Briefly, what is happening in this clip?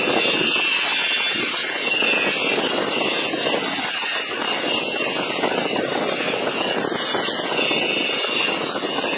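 Bench polisher motor running while a steel ratchet is pressed against the spinning buffing wheel: a steady high whine over a rushing hiss.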